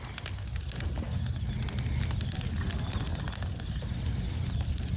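Wood campfire crackling faintly, with irregular sharp pops as the logs burn.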